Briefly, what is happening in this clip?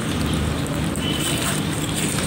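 Clear red glitter slime packed with foam beads squeezed and stretched in gloved hands, giving faint, irregular crackles and clicks.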